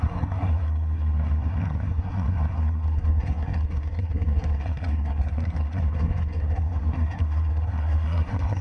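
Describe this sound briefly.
Motorcycle engine running steadily while riding along, a continuous low drone with no pauses.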